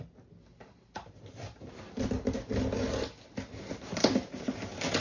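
Scissors cutting the packing tape along the seam of a cardboard box: scratchy scraping of blade on tape and cardboard with sharp snaps, starting about a second in and getting louder near the end.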